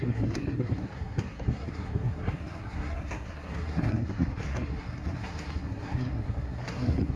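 Empty mineral hopper wagons of a freight train rolling past: a steady low rumble from the wheels on the rails, with sharp clicks and clanks about every second as the wheels cross rail joints.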